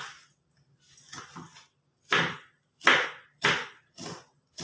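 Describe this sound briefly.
Kitchen knife chopping red chilli on a wooden cutting board.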